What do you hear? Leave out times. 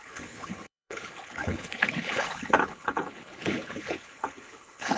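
Small fishing boat on the water.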